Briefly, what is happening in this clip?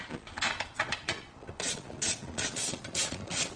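Hand ratchet clicking in quick, uneven runs as the cooler's metal mounting bracket is bolted down to the car's floor.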